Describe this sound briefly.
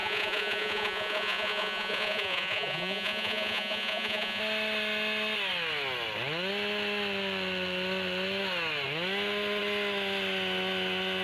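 Two-stroke chainsaw carving wood.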